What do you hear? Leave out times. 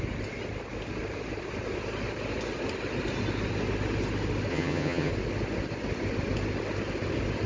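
Large diesel coach engines running steadily with a low hum, as buses idle and one drives slowly across the terminal apron.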